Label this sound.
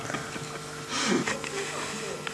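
room tone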